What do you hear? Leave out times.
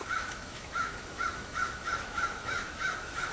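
Wild turkeys clucking.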